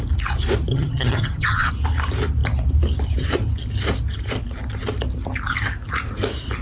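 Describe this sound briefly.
Close-miked chewing of crunchy, powdery ice chunks: a dense, irregular run of crunches that carries on without a break.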